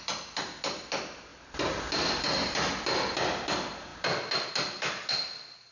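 Body hammer striking a steel scraper used as a chisel to split the spot-welded cab corner seam. The metallic strikes come about three a second, each ringing briefly, pause about a second in, then resume and fade near the end.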